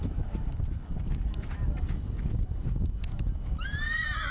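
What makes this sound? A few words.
horse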